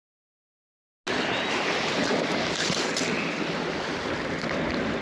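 Dead silence for just over a second, then the steady rush of shallow creek water running over a riffle, with a few small clicks.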